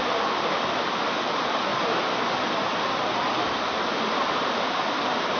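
Steady, even rushing background noise, with faint distant voices now and then.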